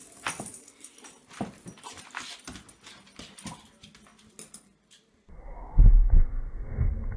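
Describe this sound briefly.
A dog batting a small round container around a hardwood floor: a string of sharp clicks and taps as it skitters and as the dog's claws hit the boards.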